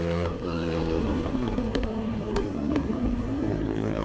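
Motorcycle with an aftermarket exhaust running while riding. The engine note drops about half a second in and again a little after three seconds, with sharp exhaust pops and crackles as it eases off.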